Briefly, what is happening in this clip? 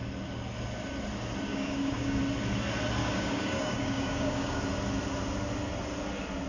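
Freightliner Class 66 diesel locomotive, with its two-stroke V12 engine, passing close while hauling a container freight train.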